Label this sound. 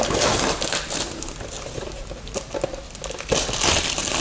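wrapping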